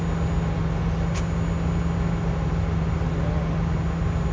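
Fire engine's diesel engine running steadily on scene, a constant low drone, with one faint click about one and a half seconds in.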